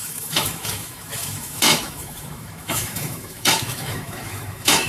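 Wooden spatula knocking and clicking against a flat iron tawa as a sandwich is pressed and turned: five sharp knocks roughly a second apart, the second one the loudest.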